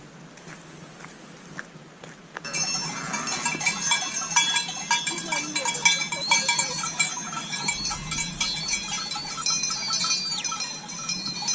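A flock of sheep with neck bells starts suddenly about two and a half seconds in: many bells ringing and clinking together, with sheep bleating now and then.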